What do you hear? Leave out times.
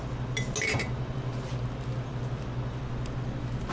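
Metal spatula scraping Nutella across a waffle.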